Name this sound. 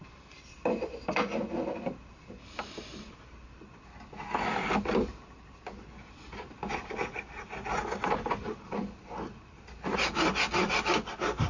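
hand saw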